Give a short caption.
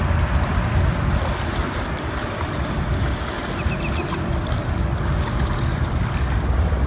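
Outdoor ambience: a steady low rumble under a soft hiss.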